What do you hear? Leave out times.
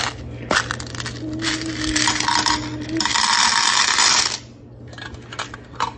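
Small hard candies poured in several bursts into a plastic serving platter, rattling against the plastic, with scattered clicks and taps between pours.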